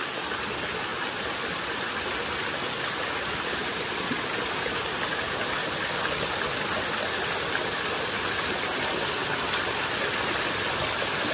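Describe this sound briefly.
Steady rush of water falling in a river cascade.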